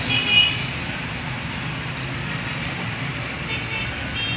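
Steady low hum with even background hiss, and faint short high-pitched tones twice: about half a second in and near the end.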